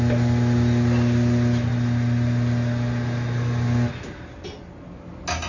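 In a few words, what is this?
tyre changer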